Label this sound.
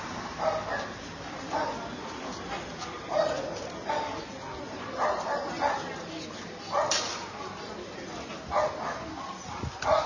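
dog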